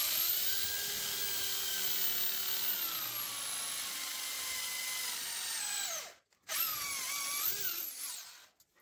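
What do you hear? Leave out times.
Electric drill running in several bursts.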